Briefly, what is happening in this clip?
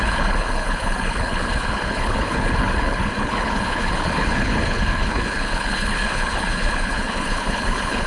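Cabin noise of a US Coast Guard MH-65 Dolphin helicopter in flight with the side door open: steady turbine and gearbox whine over the rotor noise.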